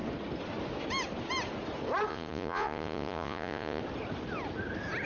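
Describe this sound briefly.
A baby whimpering.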